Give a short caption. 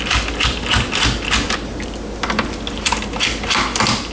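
A small screwdriver working the screws out of a Toshiba Satellite L645D laptop's bottom case, making irregular runs of light, sharp clicks and ticks.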